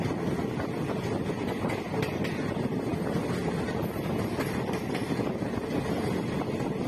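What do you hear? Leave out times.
A DEMU train running along the line, heard on board: a steady rumble from the running gear with wind buffeting the microphone.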